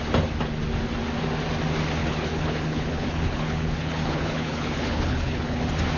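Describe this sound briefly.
Suzuki 300 V6 four-stroke outboard running steadily under the rush of water churning in the wake.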